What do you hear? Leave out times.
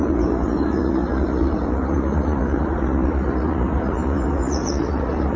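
Small birds chirping in a few short, high-pitched clusters over a steady low outdoor rumble with a faint hum.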